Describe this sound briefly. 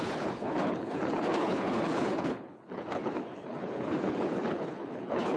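Strong wind buffeting an outdoor camera microphone.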